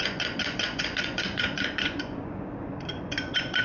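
A metal fork beating an egg, yogurt and oil batter in a glass bowl, clinking rapidly against the glass at about six strokes a second. The strokes stop for about a second after the halfway point, then start again.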